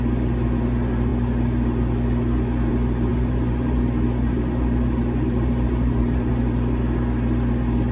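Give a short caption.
A machine running with a steady, constant low hum.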